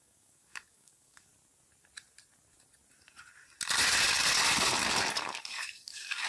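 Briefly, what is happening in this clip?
Hollow dry-soap balls being cracked and crushed in the hands. Scattered small cracks come first.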